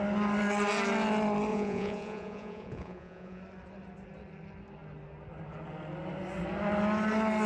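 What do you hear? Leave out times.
Turbocharged BTCC touring cars passing one after another through a chicane. Each engine note swells and fades, its pitch falling and rising as the car brakes, changes gear and accelerates away.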